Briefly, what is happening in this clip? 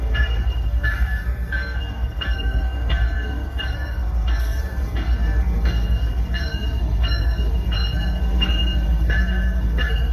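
GE ES44AC diesel locomotives running with a heavy, steady low rumble.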